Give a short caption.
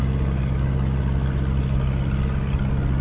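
Boat engine running steadily, a low even drone with water and wind hiss over it.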